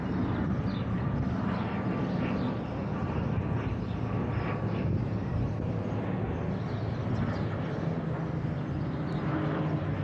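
Twin-turboprop airliner flying overhead on approach to land, a steady engine drone with a low hum that grows a little louder near the end.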